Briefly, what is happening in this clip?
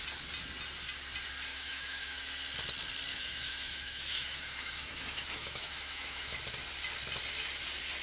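Mini excavator's diesel engine running steadily under load as it lifts a cut concrete pile head up off its reinforcing bars.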